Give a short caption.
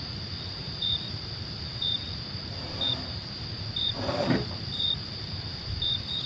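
Crickets.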